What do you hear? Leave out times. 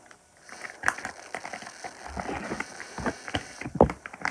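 Rustling and light clicks of toys being handled.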